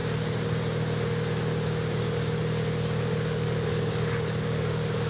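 Tow boat's engine running steadily at speed, an unchanging drone with the rush of water and wake beneath it.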